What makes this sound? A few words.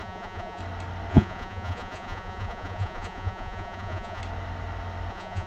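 mouse click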